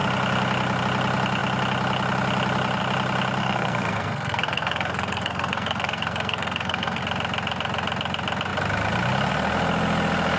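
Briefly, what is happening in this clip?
Tractor engine running steadily.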